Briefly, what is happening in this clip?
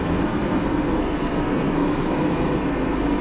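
Hino PDG-KV234N2 city bus's diesel engine running steadily with road noise, heard from inside the passenger cabin.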